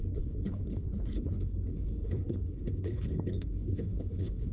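Steady low rumble of wind and boat noise on a small fishing boat, with many short clicks and taps as fishing line and tackle are handled after landing a small shark.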